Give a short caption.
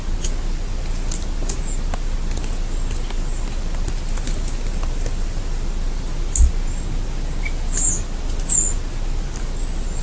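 Summer woodland ambience heard from inside a tent: a low steady rumble with a few short, high bird chirps now and then, and scattered light ticks and clicks.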